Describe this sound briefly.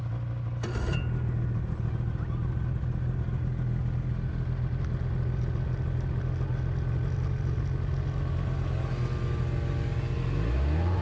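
Snowmobile engines running low and steady.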